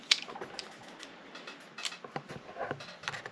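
Small clicks, taps and knocks of metal lock hardware and tools being handled on a workbench: a sharp knock just after the start, then scattered lighter clicks.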